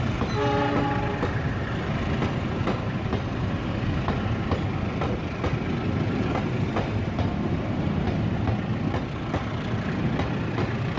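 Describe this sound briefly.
Passenger coaches of a departing train rolling past with a continuous rumble, the wheels clacking over rail joints.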